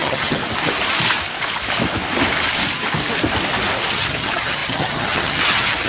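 Long wooden oars of a sampan splashing repeatedly into fast-running river water, over a steady rush of churning water.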